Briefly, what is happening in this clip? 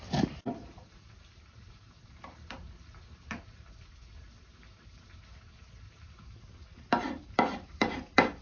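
Large knife chopping fresh dill on a wooden cutting board: a few faint taps early.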